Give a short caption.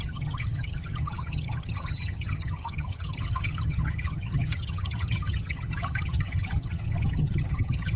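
Shallow river water trickling over rounded cobbles, with uneven low gusts of wind buffeting the microphone now and then.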